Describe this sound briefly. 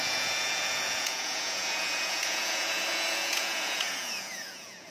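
Kent 16050 150 W electric hand mixer running with its steel beaters spinning freely in the air: a steady motor whine with a few sharp ticks.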